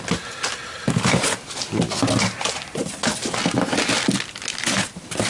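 Hands rummaging in a cardboard box, rustling and crinkling packaging as nylon gear is pulled out. The rustles come irregularly, with scattered light knocks.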